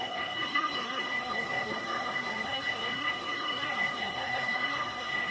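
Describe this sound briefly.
Dutch level-crossing warning bells ringing without pause, a bright ringing of several steady tones with a slight even pulse. The crossing is closed with its lights flashing, the sign that a train is approaching.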